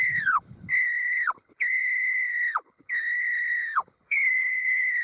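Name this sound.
predator call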